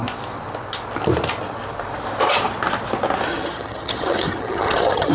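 Cardboard keyboard box being opened and its packaging handled: tabs pulled free, with scattered clicks and rustles, the loudest about two seconds in.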